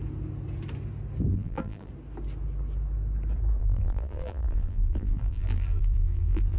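An engine running with a steady low drone, which grows clearly louder about two seconds in, with a few short knocks early on.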